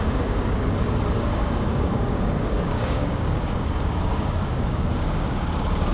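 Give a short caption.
Bajaj Rouser 200NS single-cylinder motorcycle on the move, heard as steady wind rush and road noise over a helmet-mounted camera, with the engine running underneath.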